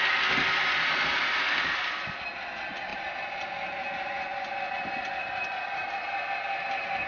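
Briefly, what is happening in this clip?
Model trains running round a layout, with a steady rolling and running sound that swells and fades as they pass.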